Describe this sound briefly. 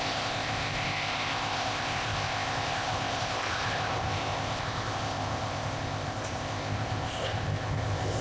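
2006 E-One Typhoon fire engine's diesel engine idling steadily.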